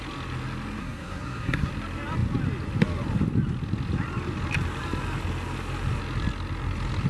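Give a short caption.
A tractor engine running steadily, a low hum, with wind buffeting the microphone.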